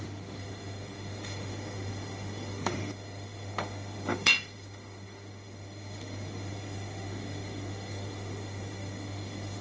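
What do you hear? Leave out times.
Kitchen knife cutting watermelon on a plastic cutting board: several sharp knocks of the blade hitting the board, scattered irregularly, over a steady low hum of kitchen machinery.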